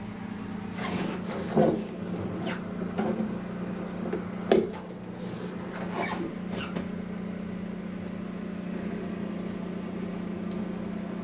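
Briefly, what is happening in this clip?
Rustling, crinkling handling noise from gloved hands pressing and smoothing fiberglass cloth into a boat's hull-to-deck joint, with short clusters of crackles and squeaks.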